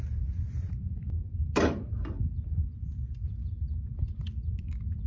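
Cooking gear on a camping gas stove: one loud knock about two seconds in, then a few light clicks and taps as an egg is cracked over bread in an open hot sandwich maker, over a steady low rumble.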